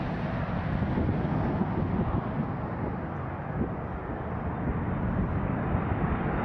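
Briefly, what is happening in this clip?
Airbus A330-200 airliner's jet engines running on final approach, growing louder as it nears, with a high fan whine that falls in pitch as the aircraft passes.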